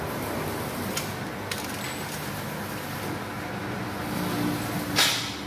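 Metal parts clinking as cast-iron hubs are handled on a steel frame, over steady workshop background noise, with one louder, sharp metallic noise about five seconds in.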